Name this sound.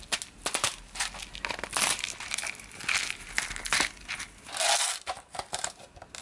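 egg cracking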